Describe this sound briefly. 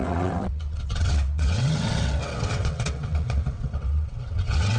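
1972 Chevrolet Chevelle's engine idling low and being revved.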